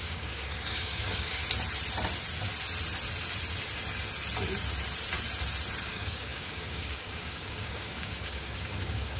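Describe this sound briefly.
Chicken pieces and sliced onions sizzling steadily in a nonstick frying pan on a gas burner, with a wooden spatula stirring and turning them, over a low steady rumble.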